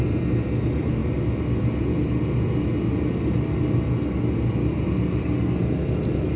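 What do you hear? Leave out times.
Daikin VRV outdoor condensing unit (RXQ8AYM, R410A) running, giving a steady mechanical drone of compressor and fan with a low, even hum.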